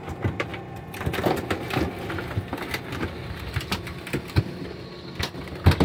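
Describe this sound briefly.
Hydraulic garbage compactor crushing a wooden dresser.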